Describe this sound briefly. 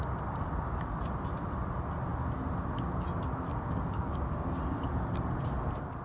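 Propane turkey-fryer burner running steadily under a cast iron Dutch oven, a constant low rushing noise, with scattered light ticks and crackles over it.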